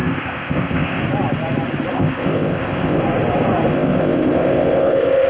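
Low hiss of a narrow-band mission radio loop with faint, indistinct voices. A steady low tone comes in about halfway through.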